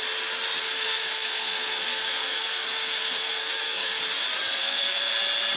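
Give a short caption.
Power drill running as it drills a pilot hole into a broken-off water pump bolt.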